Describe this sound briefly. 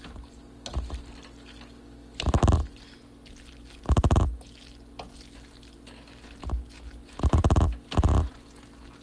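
Wooden spoon stirring and tossing cooked vegetables in a large metal pan: about eight separate short scraping, knocking strokes.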